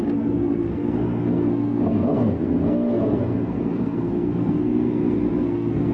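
Sport-bike engines of a nitro Suzuki Hayabusa drag bike and a Kawasaki Ninja H2 idling steadily at the drag strip start line, a loud, even engine note with no revving.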